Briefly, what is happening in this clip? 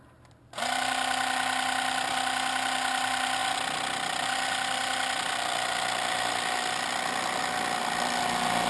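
Small electric motor of a Great Planes hinge slotting tool running while its blade cuts a hinge slot into the edge of a wooden sheet.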